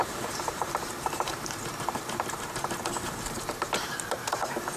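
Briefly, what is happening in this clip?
Light, scattered clicks and taps of hand work on fittings, tubing and a screwdriver inside a fibreglass RC boat hull.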